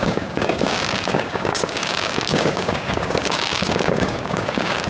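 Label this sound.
fireworks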